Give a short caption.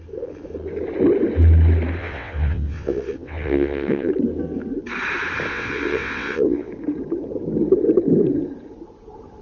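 Scuba diver breathing through a regulator underwater.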